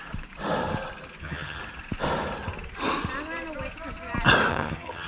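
Heavy breathing from a mountain-biker riding hard downhill, a breath about every second, over tyre noise and knocks of the bike on a rough dirt trail. A faint voice-like sound comes briefly near the middle.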